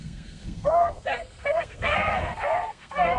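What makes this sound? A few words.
beagle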